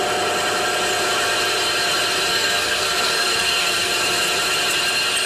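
Benchtop pillar drill with a freshly hand-sharpened HSS bit drilling dry into steel: a loud, steady cutting whine with several high ringing tones, cutting off abruptly at the very end.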